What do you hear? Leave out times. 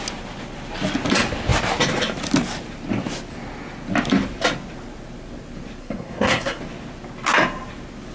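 Brother single-needle, needle-feed industrial sewing machine sewing a back pocket onto heavy denim: a few separate clicks while the fabric is set under the presser foot.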